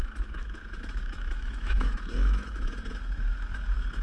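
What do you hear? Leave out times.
Dirt bike engine running on a trail ride.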